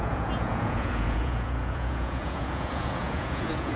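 Steady road traffic noise: cars running past with a continuous low rumble of engines and tyres.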